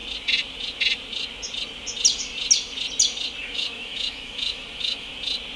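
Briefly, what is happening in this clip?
Bush ambience.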